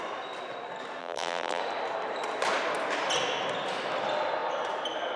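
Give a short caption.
Badminton rackets striking a shuttlecock in a doubles rally.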